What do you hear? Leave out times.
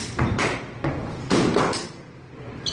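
Longsword blades clashing and knocking in quick exchanges during fencing: several sharp clacks in two flurries.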